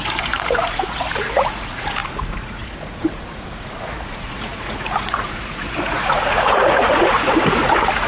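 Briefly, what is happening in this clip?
Sea ice of slush and pancake floes lapping against the shore: slushy, crackling washes that swell and die away.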